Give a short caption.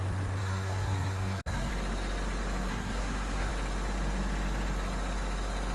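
Kubota tractor's diesel engine running steadily at idle.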